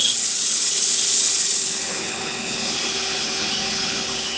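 CNC lathe running with its chuck spinning and coolant spraying while it cuts soft jaws: a steady hiss with a low hum and a few faint steady tones. The high part of the hiss thins out about halfway through.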